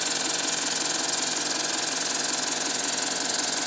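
Baby Lock Triumph serger running in threading mode: a loud, steady motor hum under an even hiss of air from its air threading system.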